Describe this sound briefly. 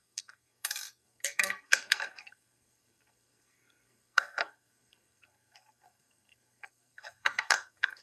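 Small plastic clicks, taps and scrapes as a plastic TrackMaster toy train truck is unscrewed with a small screwdriver and pulled apart into body, chassis and wheelsets. Scattered light ticks with a few louder clatters.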